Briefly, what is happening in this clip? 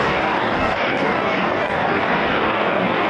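Storm runoff rushing down a concrete flood-control wash in heavy rain, a loud steady rush of water.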